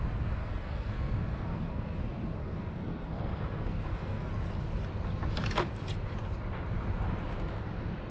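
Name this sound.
wind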